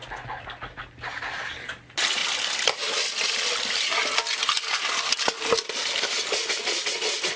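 A few faint taps at first. About two seconds in, loud sloshing and splashing of water with rapid clattering of a metal basin begins, as capuchin monkeys scrub with their hands in a basin of water.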